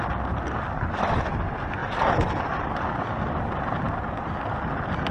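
Wind rushing over an action camera's microphone and the tyres of an Oxelo Town 9 EF V2 electric kick scooter rumbling on asphalt as it rolls along. There are two brief louder swells, about a second and two seconds in.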